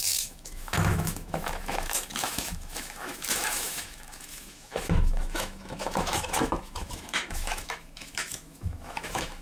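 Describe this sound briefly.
A sealed Upper Deck SP Authentic hockey card box being torn open: wrapping and cardboard ripped and crinkled in uneven rips.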